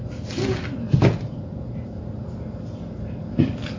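A few light, separate clicks and knocks of hand tools being handled, one about a second in and two near the end, over a faint steady background hum.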